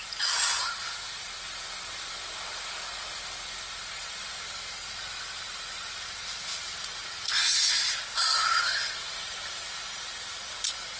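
A woman breathing hard while upset: a few sharp exhales near the start and two more about seven and eight seconds in, over a faint steady hiss, with a single click near the end.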